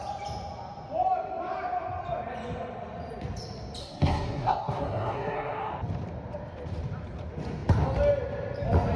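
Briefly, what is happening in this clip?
Indoor volleyball rally: several sharp hits of hands and arms on the ball and the ball striking the hardwood floor, with players shouting calls to each other. Everything rings with the echo of a large gym hall.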